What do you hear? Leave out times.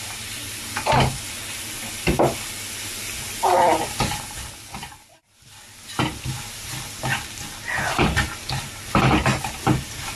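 Wooden spatula scraping and knocking against a nonstick frying pan while chopped onion is stirred into frying grated beetroot, with a light sizzle underneath.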